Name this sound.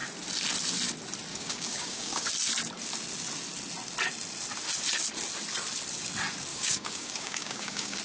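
dog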